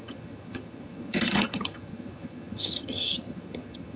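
Small plastic makeup items being handled: a short clatter of clicks about one and a half seconds in, then a lighter click and a brief hiss near the end.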